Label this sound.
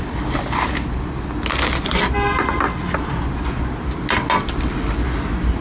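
plastic wrap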